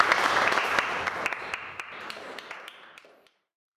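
Audience applauding, a dense patter of many hands clapping that fades out and stops about three and a half seconds in.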